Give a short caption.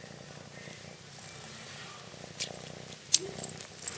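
Kitten purring steadily while nursing.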